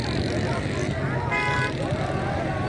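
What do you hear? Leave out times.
Vehicle horns blaring in several held blasts over crowd chatter and traffic noise.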